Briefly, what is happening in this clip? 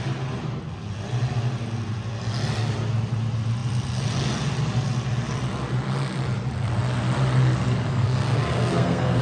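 Compact demolition-derby cars' engines running and revving hard, the pitch rising and falling as drivers floor it.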